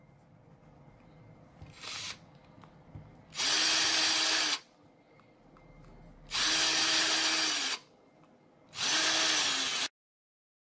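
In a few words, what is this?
cordless drill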